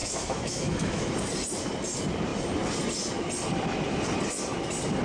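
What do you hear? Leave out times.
A train running past on the tracks, loud and steady.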